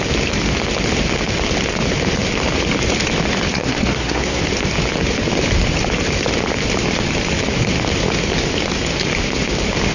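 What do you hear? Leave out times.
Steady rain: an even hiss with many individual drops ticking sharply on top, holding at the same level throughout.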